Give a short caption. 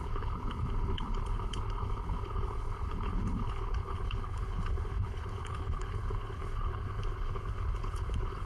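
Underwater sound picked up through a camera housing: a constant low muffled rumble with a faint steady whine over it and scattered sharp clicks.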